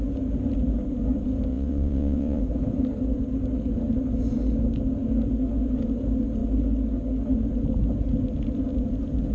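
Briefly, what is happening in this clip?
Steady low rumble of a bicycle ride picked up by a GoPro Session: wind on the microphone and tyres rolling along the road, with a constant hum and a few faint clicks.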